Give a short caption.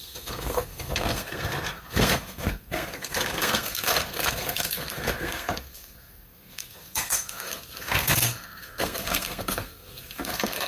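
Irregular small clicks, taps and scrapes of plastic model-kit parts and hobby tools being handled on a work surface, with a few sharper clicks among them.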